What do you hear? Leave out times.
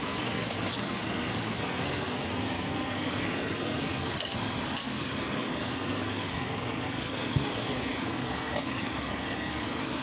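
Steady machine drone, like a motor or fan running.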